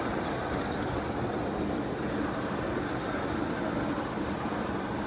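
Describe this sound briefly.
Ride-on miniature railway train rolling along its track, heard from a passenger car.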